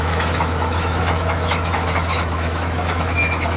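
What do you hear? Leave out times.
Komatsu crawler bulldozer's diesel engine running steadily.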